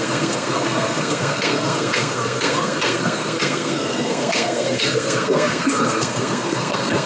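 A metal cooking utensil clicking against an aluminium wok as food is stirred, light sharp knocks about twice a second, over a faint steady hiss.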